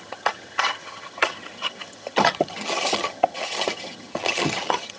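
Scattered sharp clicks and light knocks, about eight in all and unevenly spaced, the loudest about one and a half and two and a half seconds in, over soft rustling.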